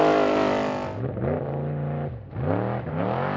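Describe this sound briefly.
Trophy Trucks and Class 1 desert racers revving hard through dirt turns, engine pitch rising and falling as the throttle is lifted and reapplied.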